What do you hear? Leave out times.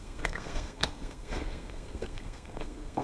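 Close-up biting and chewing of a crisp, crumb-coated pastry, with frequent short crunches and crackles of the crust between quieter chewing.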